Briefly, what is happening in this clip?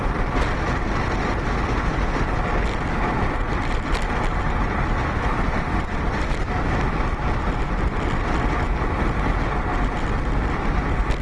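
Wind and road noise on a camera carried on a racing bicycle moving at speed on asphalt: a steady, loud rush with a fine rattle and no change throughout.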